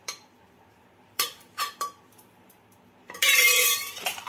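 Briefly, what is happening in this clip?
Steel spoon clinking against a steel bowl and the pressure cooker while boiled bottle gourd is scooped out: a few separate clinks.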